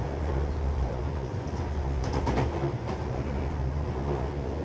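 Series 7000 electric commuter train heard from inside a carriage while running: a steady low rumble of wheels and running gear, with a short cluster of sharp clicks or rattles a little past two seconds in.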